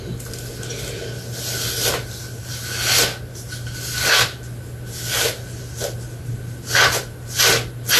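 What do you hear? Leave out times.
A hairbrush drawn through long hair in repeated strokes.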